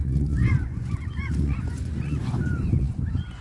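Geese honking repeatedly in quick, overlapping calls, with wind rumbling on the microphone underneath.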